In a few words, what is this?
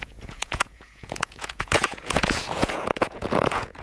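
handling noise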